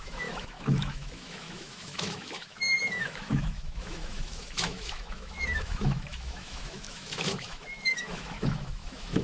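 Paddle strokes in water from a small boat: a rhythmic dip, pull and swirl about every second and a quarter. A short high squeak, slightly falling, comes every couple of strokes.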